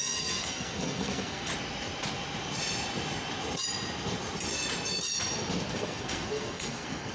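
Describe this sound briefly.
Two coupled Class 323 electric multiple units running out through the station at low speed, with a steady rumble. Short high-pitched wheel squeals come again and again at irregular intervals, together with sharp clicks from the wheels over the rail joints and pointwork.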